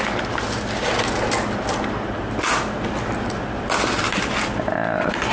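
Loose coins clinking as change is put into a small coin purse: a few separate sharp clinks, the loudest about two seconds in, with some handling rustle near the end.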